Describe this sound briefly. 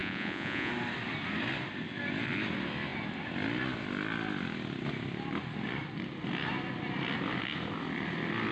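Motocross dirt bike engines running and revving on the track, their pitch rising and falling with the throttle as the bikes ride past.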